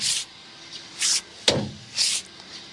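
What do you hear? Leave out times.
Sledgehammer blows driving a stake at the foot of a steel pool-wall brace: a series of heavy strikes.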